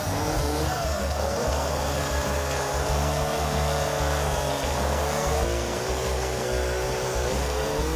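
Two-stroke gas chainsaw cutting through the weathered, rotted top of a wooden utility pole. The revs are blipped a few times at first, then held high and steady through the cut, and rise and fall again near the end.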